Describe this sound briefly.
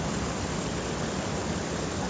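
A small stream rushing and splashing over boulders in a series of little cascades: a steady, even rush of falling water.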